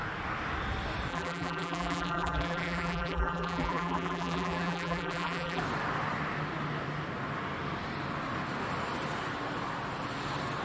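Steady rushing noise of road traffic, with a faint low engine hum underneath.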